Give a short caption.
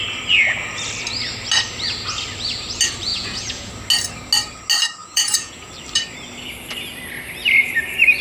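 A metal spoon clinking and scraping in a glass mixing bowl as salad is tossed, with repeated clusters of short, high chirps and scattered sharp clicks.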